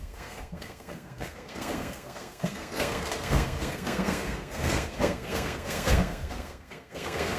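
Large woven-plastic storage bag rustling and scraping as it is shoved onto the top of a wooden wardrobe, with a couple of dull knocks.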